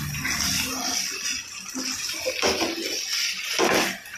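Vegetables frying in a non-stick pan with a steady sizzle while a spatula stirs them, with two sharp knocks of the spatula against the pan about a second apart in the second half.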